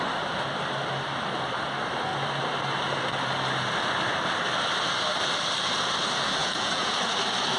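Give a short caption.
Heavy rain falling steadily onto a wet street and pavement: a continuous rushing hiss of rain and splashing water.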